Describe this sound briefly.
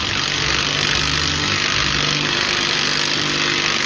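Ryobi cordless impact wrench running down the pinion nut on a Ford 7.25-inch rear differential.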